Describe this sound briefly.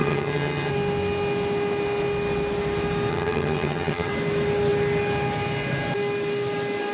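Car-wash machine's electric motor running steadily, a held whine over a rushing noise.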